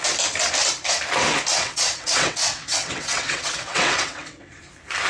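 Crinkling and rustling of clear plastic packaging as fishing lures are handled, in quick irregular crackles, loudest about one and a half seconds in and dying away near the end.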